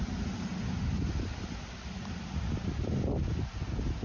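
Wind gusting over the microphone as a low, uneven rumble, with leaves and weeds rustling; a stronger gust comes a little past three seconds in.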